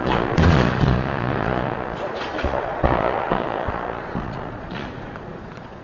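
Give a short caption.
Professional aerial firework shells bursting.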